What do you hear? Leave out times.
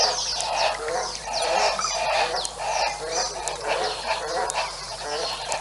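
A chorus of wild birds calling: first a short run of repeated, falling call notes.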